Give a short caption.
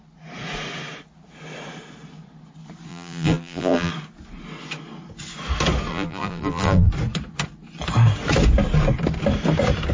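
Plastic dash trim of a 1992 Toyota Corolla being worked loose and handled by hand, with scattered clicks, knocks and rubbing.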